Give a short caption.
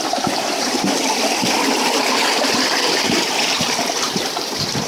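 A small forest stream running.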